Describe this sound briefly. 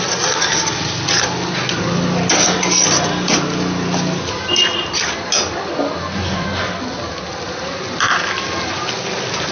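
Metal spatula stirring and scraping a thick onion-paste and curd masala around a metal kadai, with irregular scrapes and clicks of the spatula on the pan. Under it, a steady sizzle of the masala frying on medium heat.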